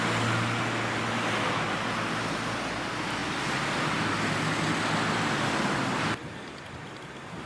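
Street traffic noise at night: a steady rushing hiss of passing cars that cuts off suddenly near the end, leaving a fainter hiss.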